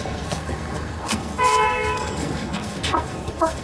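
Giriraja hens clucking while foraging in a coop: a steady held note of about half a second near the middle, then two short, sharp clucks near the end, which are the loudest sounds.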